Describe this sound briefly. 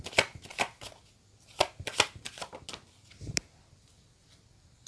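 Deck of tarot cards shuffled by hand.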